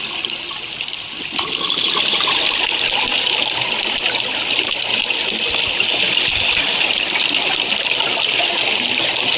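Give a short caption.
Underwater sound of scuba diving.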